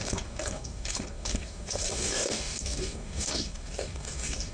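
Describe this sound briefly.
A Bernese mountain dog lapping water from a plastic bowl.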